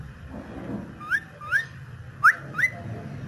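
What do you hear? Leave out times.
Cockatiel whistling.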